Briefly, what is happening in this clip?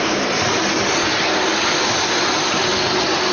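A 5-inch gauge Duchess Class live steam locomotive running along the track: a steady, loud rushing hiss of steam and running noise.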